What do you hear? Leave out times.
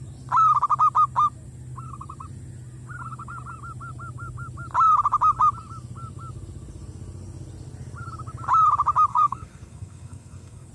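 Zebra dove (merbok) cooing.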